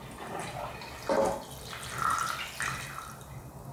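Water poured from a glass measuring jug into a pressure cooker pot, splashing steadily onto the chicken inside, with a brief louder burst about a second in.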